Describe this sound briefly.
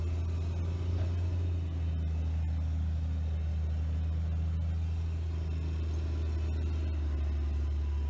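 Steady, loud low drone of heavy diesel engines heard from inside a truck cab, with a John Deere self-propelled forage harvester working right alongside.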